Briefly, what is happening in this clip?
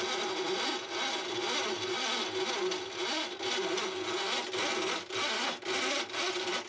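Powered drain snake running, its motor humming steadily while the spinning cable rattles inside a kitchen sink drain line clogged with grease.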